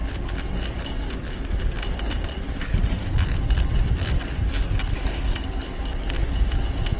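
Electric mountain bike climbing a dirt fire road under motor power: wind rumbling on the camera microphone, tyres crackling over the gravel, and a faint steady high whine from the Bafang BBSHD mid-drive motor.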